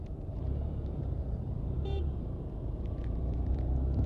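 Hero Xpulse 200T's 199.6 cc air-cooled single-cylinder four-stroke engine running while the bike rides along, with a short horn toot about one and a half seconds in. The engine gets louder near the end.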